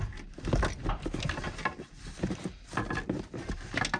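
An engine wiring harness and its plastic connectors being pulled by hand down behind a car's dashboard: irregular rustling, scraping and small knocks of wires and plastic against the dash panels.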